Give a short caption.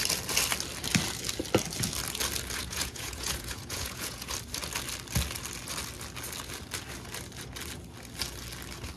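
Continuous crinkling and rustling of thin plastic disposable gloves as the hands press and spread cooked rice over a dry sheet of gim (laver seaweed), with many small crackles.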